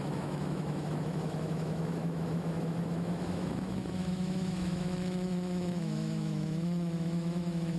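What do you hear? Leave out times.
Blade 350QX quadcopter's brushless motors and propellers buzzing loudly, picked up by the camera mounted on its frame. The pitch wavers up and down as the motor speeds change in flight.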